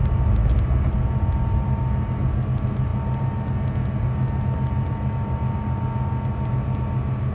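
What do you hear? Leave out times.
Jet airliner cabin noise.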